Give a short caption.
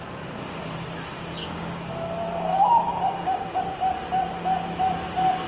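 Bangkok-strain zebra dove (perkutut) singing.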